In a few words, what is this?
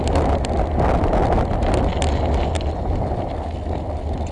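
bicycle riding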